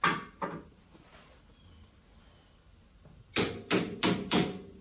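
Sharp metal knocks: two near the start, then four quick ones about three a second near the end, each with a brief ring. They come as parts on the UTV's suspension are worked into line with a screwdriver.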